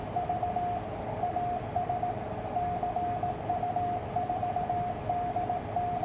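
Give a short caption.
Morse code (CW) received on a shortwave radio: a single mid-pitched tone keyed in dots and dashes at about 17 words per minute over steady band hiss. It is the ARRL bulletin being sent in fair conditions.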